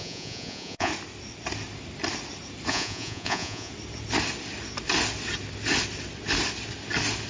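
Short scraping strokes, each a brief hiss, repeating regularly about every two-thirds of a second after a sudden cut about half a second in.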